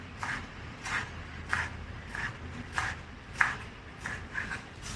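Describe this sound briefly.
Kitchen knife chopping fresh coriander leaves on a wooden chopping board.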